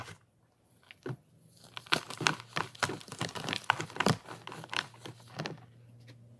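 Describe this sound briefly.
Pressed baking soda blocks being crushed and crumbled by hand: six bouts of crunchy crackling and crumbling, with short pauses between them.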